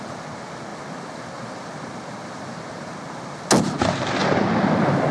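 A single hunting rifle shot about three and a half seconds in: a sharp crack followed by a long rolling echo off the surrounding rock bluffs that dies away over about two seconds.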